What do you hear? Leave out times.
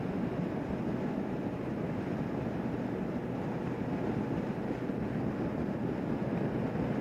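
Kawasaki Vulcan S 650 motorcycle riding at highway speed, heard from on the bike as a steady rush of wind and engine noise. It gets gradually quieter as the bike slows.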